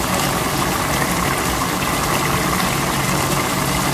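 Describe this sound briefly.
Pot of pork and pork intestines simmering in broth, a steady bubbling hiss, left to boil so the still-firm meat softens.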